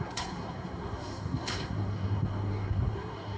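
BB gun shots: a faint snap near the start and a sharper, louder snap a little under two seconds in, over a low steady hum that comes in about halfway through.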